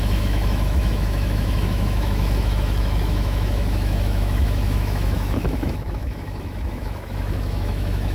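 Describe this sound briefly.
1926 Ford Model T on the move at road speed: its four-cylinder engine running under steady load with road noise and wind buffeting the microphone.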